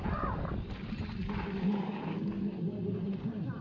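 Helmet-camera audio of a downhill mountain bike run on a dirt track: steady rushing ride noise, with voices shouting near the start and near the end.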